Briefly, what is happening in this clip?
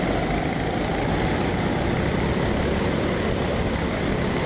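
Go-kart engines racing on an indoor track, heard from on board: the kart's own engine revs up and down through the corners.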